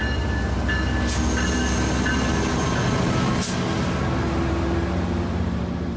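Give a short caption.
EMD F59PHR diesel locomotive drawing a passenger train into a station.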